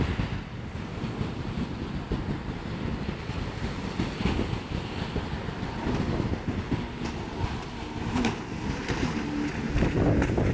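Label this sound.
jet ski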